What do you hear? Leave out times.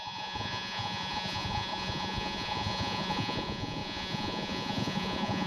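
An express train overtaking at speed on the next track.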